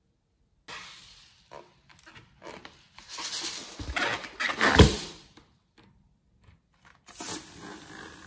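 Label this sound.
plastic bag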